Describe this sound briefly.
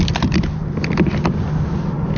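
Scattered sharp clicks and knocks of fishing gear being handled in a kayak, a lip-grip fish scale among it, over a steady low hum of nearby road traffic.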